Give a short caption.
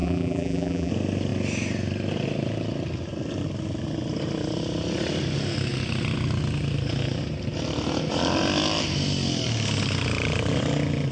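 Engines of several small motorcycles running on a practice course, the pitch rising and falling as the riders accelerate and ease off around the cones.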